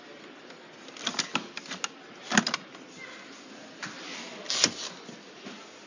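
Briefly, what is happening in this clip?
A few sharp clunks and knocks.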